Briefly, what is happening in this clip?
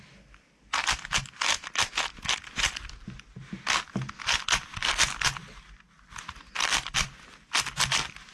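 Stickerless 4x4 speed cube being turned by hand: runs of rapid plastic clicking and clacking as the layers turn, broken by short pauses between sequences of turns.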